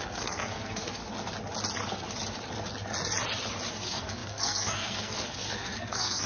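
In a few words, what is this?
paint spinner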